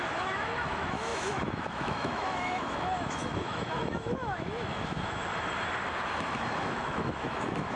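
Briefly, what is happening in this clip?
Class 66 diesel freight locomotive running: a steady, loud drone from its two-stroke EMD diesel engine.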